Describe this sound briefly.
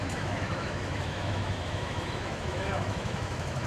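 Several motorcycle engines idling together at a start line, a steady low rumble, with people talking over it.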